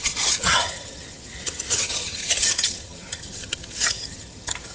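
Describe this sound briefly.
Hand trowel scraping and chipping at hard-packed dirt, in irregular scrapes and sharp clicks of grit and gravel.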